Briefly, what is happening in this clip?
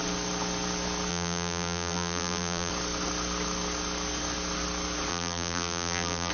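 Steady electrical mains hum, several even tones held without change.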